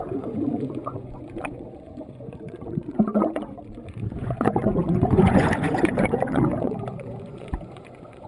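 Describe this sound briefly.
Scuba diver breathing underwater through a regulator.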